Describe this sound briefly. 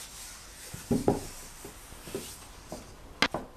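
A round metal baking tray being handled as thin sheets of phyllo pastry are laid in and smoothed down: scattered light knocks and clinks of the metal.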